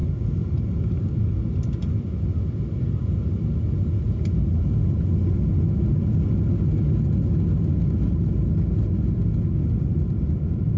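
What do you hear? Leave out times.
Steady, loud rumble of a Boeing 777-300ER's GE90 engines and airflow heard inside the cabin, with the engines at high thrust as the airliner climbs away in a go-around.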